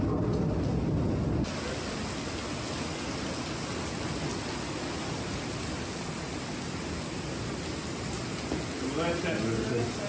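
Steady hiss of rain falling outside. A louder low rumble with a voice over it cuts off suddenly about two seconds in, and a brief voice is heard near the end.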